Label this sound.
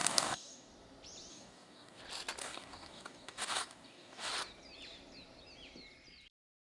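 frying oil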